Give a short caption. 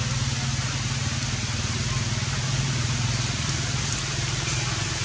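An engine running steadily at a constant speed: a low, even hum over a hiss, with no change.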